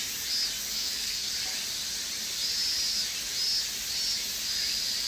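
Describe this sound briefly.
Outdoor insect chorus.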